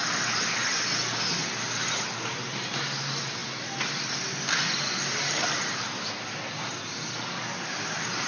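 1/10-scale electric RC buggies with 17.5-turn brushless motors racing: a steady high hiss of motors and tyres on the track, with one sharp knock about four and a half seconds in.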